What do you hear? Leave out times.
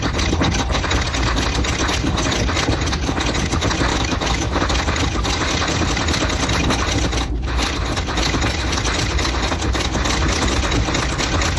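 Treadle sewing machine running in free-motion stitching, its needle working in a fast, even run of ticks.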